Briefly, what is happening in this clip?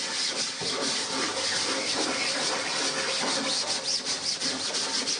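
Scrubbing sponge scrubbing bleach into the mesh of a screen-printing screen with fast, steady back-and-forth strokes, working the bleach in to break down the photo emulsion so the screen can be reclaimed.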